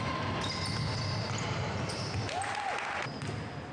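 Basketball game sounds on a hardwood gym court: a ball bouncing on the floor, with short high squeaks in between.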